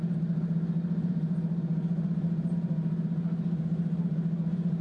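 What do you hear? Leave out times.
Diesel multiple unit's engine running.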